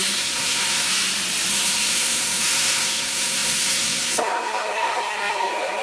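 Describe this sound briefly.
Steam hiss and running noise as the carriages of a departing train hauled by the NSW C38-class Pacific steam locomotive 3801 roll past.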